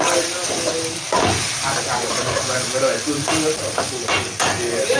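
A spoon stirring dasheen bush leaves in a stainless steel pot over heat, with a steady sizzle and a few sharp clinks of the spoon against the pot.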